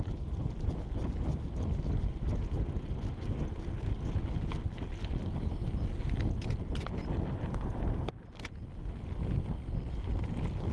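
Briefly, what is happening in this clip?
Wind buffeting the microphone of a chest-mounted GoPro while a mountain bike rides a dirt and gravel track, with tyre rumble and scattered rattles and knocks from the bike.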